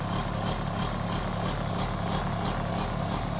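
A diesel engine running at a steady idle, an even drone that does not change.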